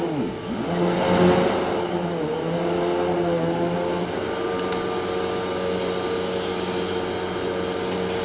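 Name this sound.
vacuum cleaner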